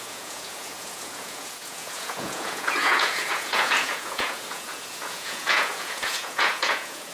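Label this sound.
paper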